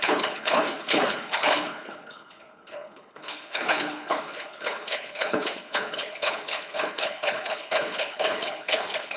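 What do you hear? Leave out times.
A 20-ton hydraulic shop press being pumped to drive a splitting blade into a small DC motor armature.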